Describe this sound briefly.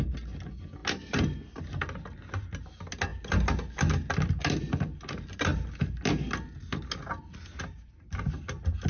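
Irregular clicks, knocks and rattles of a folding hex-key set working the reset lock of a Siemens manual fire alarm pull station, the station's plastic handle and cover clacking as it resists being reset.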